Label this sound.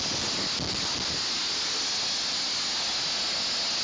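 pressure washer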